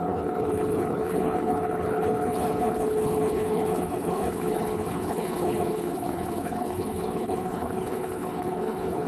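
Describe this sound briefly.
Energreen ILF S1500 self-propelled boom mower running steadily, its diesel engine and the hydraulically driven mowing head on the arm working as it cuts dry grass and brush along a bank. The machine's hum holds an even pitch with no breaks.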